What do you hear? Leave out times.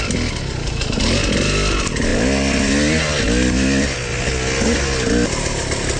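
KTM 300 two-stroke dirt bike engine, heard from on the bike, revving up and down again and again under the rider's throttle.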